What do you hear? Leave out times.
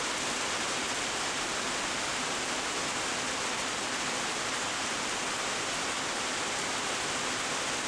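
Steady light rain: an even, unbroken hiss of many small raindrops.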